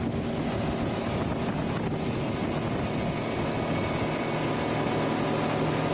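Suzuki four-stroke outboard running steadily at planing speed, an even engine drone mixed with the rush of water and wind buffeting the microphone.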